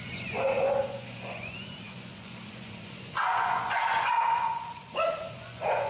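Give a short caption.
Great Dane puppy barking and yipping in bouts.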